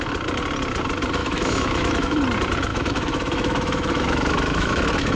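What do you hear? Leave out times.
Dirt bike engine running and revving in repeated swells as the bike is ridden over a rocky trail, heard from on the bike.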